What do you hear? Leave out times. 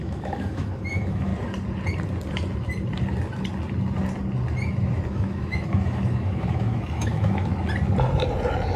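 Hand-cranked metal meat grinder being turned, forcing soft ice cream through its cutting plate: wet squelching and clicking.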